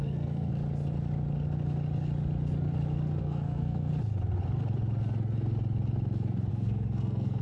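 Motorcycle engine running steadily while riding. About halfway through, its pitch drops and then holds steady at the lower note, as the revs fall.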